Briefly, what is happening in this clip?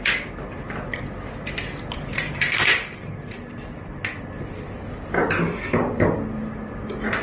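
Scattered light clicks and clatters of small hard objects being handled, in short clusters.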